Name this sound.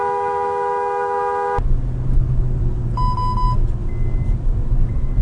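car horn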